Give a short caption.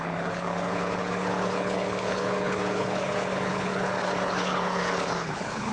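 Small motorboat's engine running hard at speed, its pitch slowly rising and falling as the boat passes and turns.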